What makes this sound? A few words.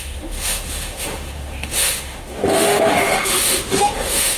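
broom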